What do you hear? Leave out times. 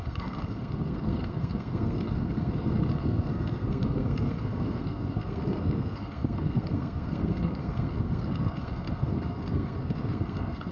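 Wind buffeting the microphone of a handlebar-mounted GoPro Hero 2 and road rumble from a bicycle riding along a city street: a loud, steady low rushing noise.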